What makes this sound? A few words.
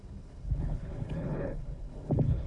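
camera housing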